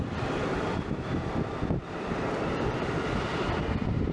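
Amtrak Downeaster passenger train passing close by: a loud, steady rumble of wheels on the rails with irregular clatter and one sharp knock about two seconds in.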